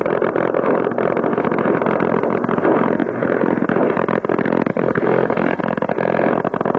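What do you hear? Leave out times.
Shortwave receiver in AM mode being tuned down the 60-metre band.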